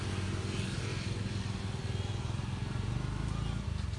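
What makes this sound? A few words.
engine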